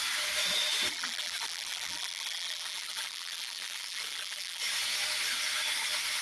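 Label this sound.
angle grinder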